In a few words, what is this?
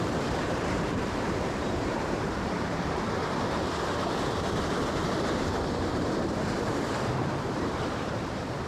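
ocean waves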